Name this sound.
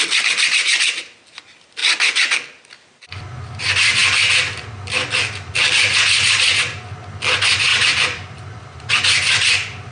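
power tool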